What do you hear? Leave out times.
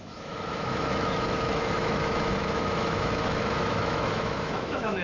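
A vehicle engine running.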